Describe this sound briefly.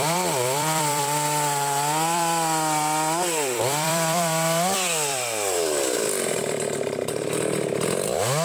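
Husqvarna two-stroke chainsaw bucking logs into rounds. The engine pulls down to a lower, steady pitch under load in each of about five cuts and revs back up in between.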